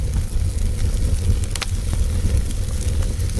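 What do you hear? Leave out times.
Wood fire burning in an open fireplace: a steady low rumble and hiss, with irregular crackles and a few sharper pops.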